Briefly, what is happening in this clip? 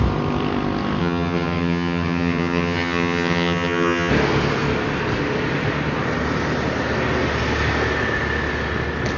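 Street traffic.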